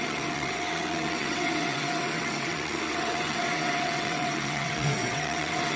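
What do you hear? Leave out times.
Vacuum motor of rug-cleaning equipment running steadily, a constant hum and whine over a rushing of air.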